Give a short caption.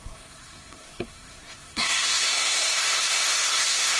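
Light clicks and taps of metal parts as a bit is fitted into an electric plunge router.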